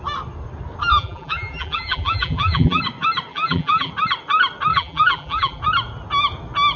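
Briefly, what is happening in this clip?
Osprey calling.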